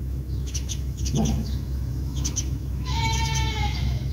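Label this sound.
animal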